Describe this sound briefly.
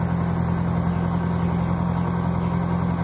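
Engine driving an old geared marine-railway cable winch, idling steadily at an even pitch.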